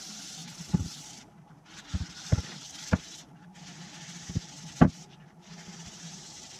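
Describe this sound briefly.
A rag rubbing wax finish onto a walnut board.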